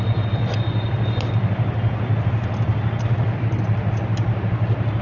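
Wood fire burning in a clay chulha, with a few faint sharp crackles over a steady low hum.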